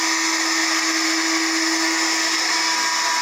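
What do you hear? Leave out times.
Twin-pad robotic window cleaner running, its suction fan giving a steady hum and a hiss of air as it clings to and crawls over glass.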